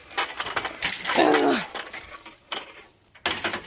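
Rustling and clattering handling noise as a pool skimmer net holding a baby snake and debris is carried and jostled, in a string of short irregular bursts. A brief wordless vocal sound, falling in pitch, comes about one and a half seconds in.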